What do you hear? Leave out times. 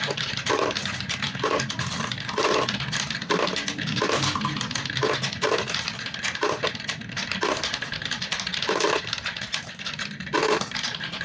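Glass marbles rolling steadily down a wooden zigzag HABA marble-run slope, clacking against each other and dropping with frequent sharp clicks into a clear plastic bottle at the bottom.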